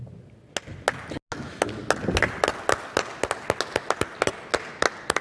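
Audience clapping that breaks out suddenly about half a second in, separate sharp claps from a fairly small number of people standing out over a softer haze of clapping.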